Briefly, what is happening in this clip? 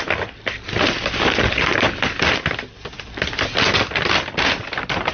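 Brown paper takeout bag being opened and rustled by hand: dense, irregular crinkling and crackling of paper.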